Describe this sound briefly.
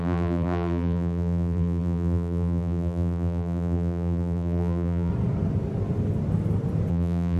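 A large group of motorcycles riding past, their many engines making a continuous rumble.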